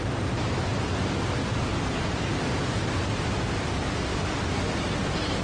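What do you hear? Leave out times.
Steady rushing noise of Niagara's Horseshoe Falls, heard from the tunnels behind the falls: loud, even and unbroken.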